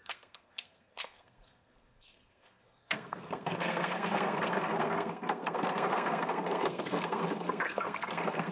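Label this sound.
knife chopping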